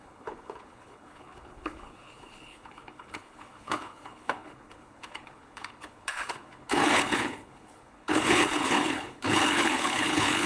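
Plastic clicks and knocks as a food processor's lid and feed tube are fitted, then the food processor's motor runs in three pulses, about a second, a second, and two seconds long, chopping a cooked meat-and-lentil kabab mixture with bread and herbs.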